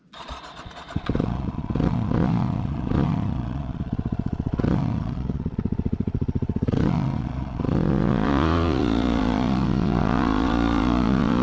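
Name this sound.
engine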